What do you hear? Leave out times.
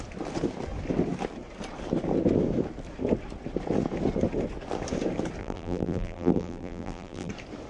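Wind buffeting the microphone, with irregular bumps and rattles from riding over a rough forest trail.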